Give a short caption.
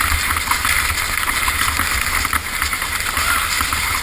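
Bicycle riding along a snowy trail: tyres crunching through packed snow with small clicks and rattles from the bike, over a low wind rumble on the microphone.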